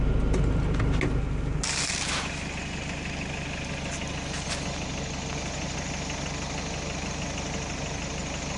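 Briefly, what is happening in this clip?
Jeep Wrangler on the move, a steady low rumble of engine and road noise.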